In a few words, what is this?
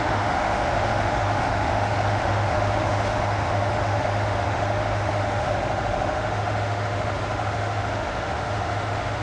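engine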